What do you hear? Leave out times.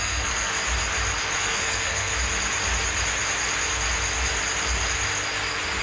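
Two crickets trilling steadily at different pitches.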